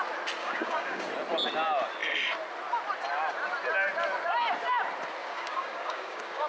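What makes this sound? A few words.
voices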